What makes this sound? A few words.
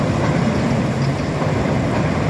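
elevated train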